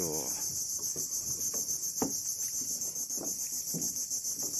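Steady, high-pitched insect chorus droning without a break, with a few faint knocks underneath.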